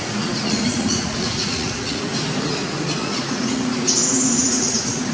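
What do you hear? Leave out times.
Outdoor ambience of birds calling.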